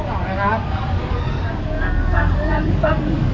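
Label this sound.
speech and traffic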